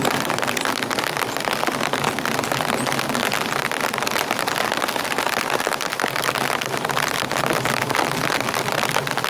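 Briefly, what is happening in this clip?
Steady rain, with drops striking close by as a dense, irregular ticking that runs on without a break.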